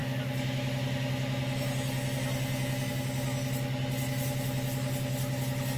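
Fishing boat's engine running steadily as the boat moves slowly through the water, a low, even drone.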